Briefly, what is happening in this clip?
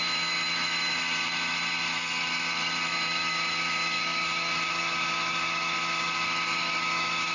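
Surface planer (jointer) running with a steady, even whine while beech boards are passed over its cutter block to plane a straight edge. A few brief dips in level break the run.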